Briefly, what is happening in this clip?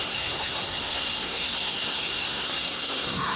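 Layered ambient film soundscape fading in from silence. A steady high whine and a low hum carry scattered short chirps.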